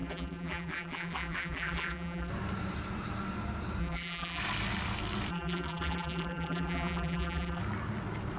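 Quick run of metal clinks, a spoon against a steel bowl as the beaten egg is stirred, then about four seconds in the egg, onion and spice mixture is poured into hot oil in a steel frying pan and sizzles, sharply at first, easing to a steady softer sizzle.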